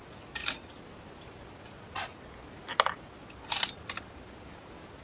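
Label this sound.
rifle handling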